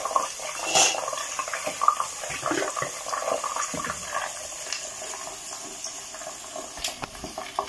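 Blended tomato, pepper and onion purée pouring from a blender jug into a pot of hot red palm oil and onions: a wet, irregular splashing and gurgling pour.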